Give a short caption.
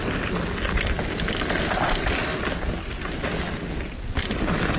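Mountain bike descending a dirt forest trail: steady tyre noise on the dirt and wind buffeting the microphone, with the bike knocking and rattling over bumps, a few sharper knocks standing out.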